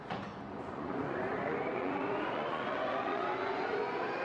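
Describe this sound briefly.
Harrison M350 lathe's geared headstock spinning up.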